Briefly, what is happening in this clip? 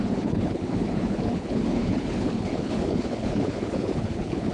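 Strong wind over a rough sea, rushing and buffeting the microphone, swelling in gusts now and then.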